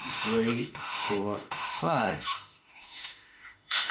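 Coarse diamond hone of a Lansky-style guided-rod sharpener drawn back and forth along a knife edge with no pressure, several rasping strokes, each with a ringing, wavering tone, as the burr on the edge is taken down. Near the end, one sharp click as the hone is set down on the wooden board.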